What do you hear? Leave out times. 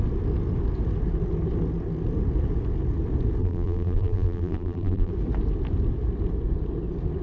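A steady low rumble with a fainter hiss above it, level throughout, with no separate events.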